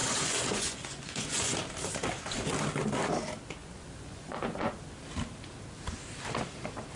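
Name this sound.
cardboard box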